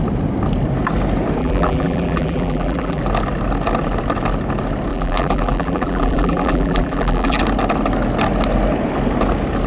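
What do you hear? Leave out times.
Steady wind and road rumble on a bicycle-mounted camera's microphone while riding, with frequent short rattles and knocks from the bike over rough pavement. Cars pass on the road alongside.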